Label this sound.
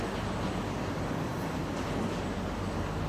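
subway train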